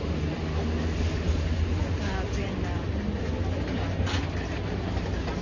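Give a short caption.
Indistinct voices over a steady low rumble, with a few faint clicks.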